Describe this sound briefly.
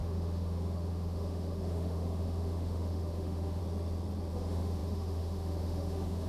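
Light aircraft's engine and propeller droning steadily and loudly, heard from inside the cabin.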